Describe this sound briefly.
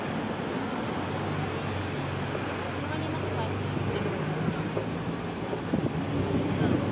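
Open-top double-decker tour bus on the move: a steady engine hum under a haze of wind and road traffic noise, with faint voices in the background.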